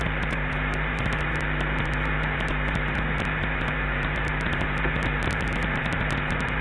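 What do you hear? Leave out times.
Steady electrical hum under a hiss of background noise.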